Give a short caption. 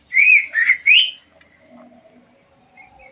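Budgerigar chirping.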